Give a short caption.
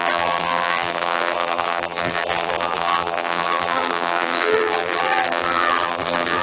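Basketball game in a large gym: many spectators' voices shouting and calling over one another, with a basketball being dribbled on the hardwood court.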